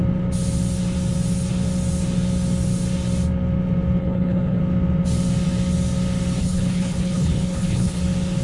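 Gravity-feed spray gun spraying primer in bursts of hiss a few seconds long, with short pauses between trigger pulls. A steady low hum runs underneath.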